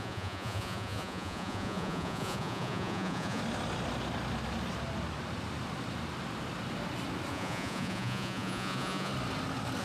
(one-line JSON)
{"title": "Prinzenallee, Soldiner Kiez, Wedding, Berlin - Prinzenallee - Traffic jam", "date": "2013-08-09 15:44:00", "description": "Prinzenallee - Stau auf der Prinzenallee.\nPrinzenallee - Traffic jam.\n[I used a Hi-MD-recorder Sony MZ-NH900 with external microphone Beyerdynamic MCE 82]", "latitude": "52.56", "longitude": "13.39", "altitude": "41", "timezone": "Europe/Berlin"}